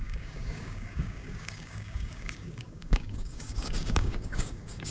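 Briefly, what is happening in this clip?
Handling noise from the camera and fishing rod aboard a small boat.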